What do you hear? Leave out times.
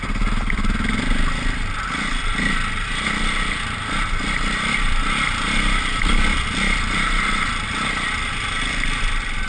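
Off-road motorcycle engine running as the bike is ridden over a rough gravel track, heard from a helmet-mounted camera.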